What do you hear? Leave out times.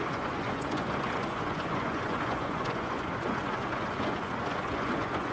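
Steady rainfall: a soft, even hiss of rain with no change in intensity.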